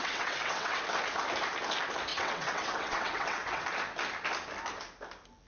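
Audience applauding: a dense patter of many hands clapping for about five seconds, dying away near the end.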